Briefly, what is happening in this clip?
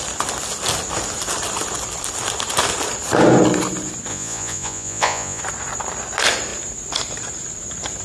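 Hands handling plastic packaging: quiet rustling and crinkling of a bubble-wrap mailer and a small packet, with scattered clicks and taps.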